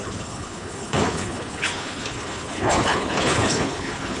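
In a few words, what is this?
electric locomotive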